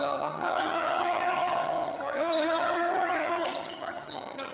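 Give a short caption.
Basketball game in an echoing gym: players and spectators shouting while a ball dribbles on the hardwood floor.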